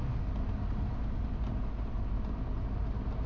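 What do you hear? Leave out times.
Cabin noise on the upper deck of a Scania Fencer F1 double-decker bus: a steady low drone from the engine and running gear.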